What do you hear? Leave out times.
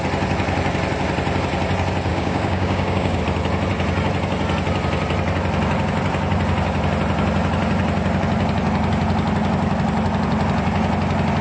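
A boat's engine running steadily with a constant low drone.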